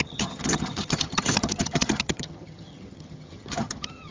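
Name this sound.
kea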